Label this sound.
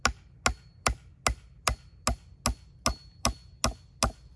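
wood chopping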